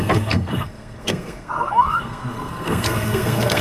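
Videocassette recorder mechanism: a few sharp clicks and clunks, then a small motor whirring, with a whine rising in pitch about halfway through, as a tape loads and starts to play.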